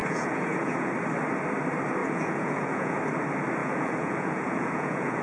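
Steady cabin noise inside an Airbus A320 airliner: an even rumble and rush from the engines and airflow heard through the fuselage, with no change in level.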